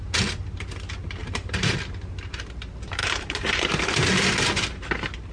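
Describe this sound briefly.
Kitchen food-prep handling sounds: parchment paper rustling and light knocks as sausages and cubed sweet potato are laid into a wire air-fryer basket.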